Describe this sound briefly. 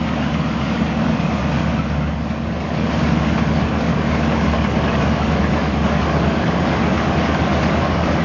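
Maxxi Bimo rice combine harvester running while it harvests: a steady engine and threshing drone.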